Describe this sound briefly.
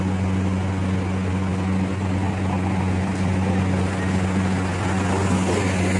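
Busy city street traffic with a steady low hum of engines running throughout. Two brief dropouts where the recording cuts.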